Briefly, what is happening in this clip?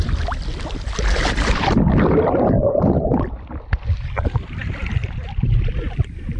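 Lake water splashing and sloshing around a swimmer's action camera.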